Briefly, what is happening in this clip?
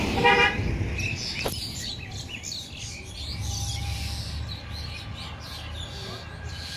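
Road traffic with vehicle horns: short toots.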